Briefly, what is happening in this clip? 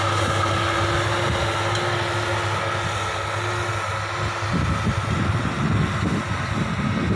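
John Deere tractor running at high speed while pulling a disc harrow through ploughed soil.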